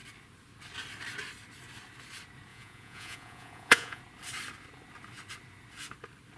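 Plastic model-kit wing halves being handled and pressed together: soft scraping and rubbing of plastic, with one sharp click a little over three and a half seconds in and two fainter clicks near the end.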